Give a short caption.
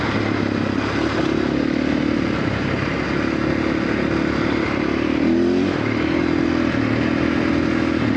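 Single-cylinder KTM 690-family dual-sport motorcycle engine running under way on a dirt trail, holding a steady pitch that shifts a little with the throttle.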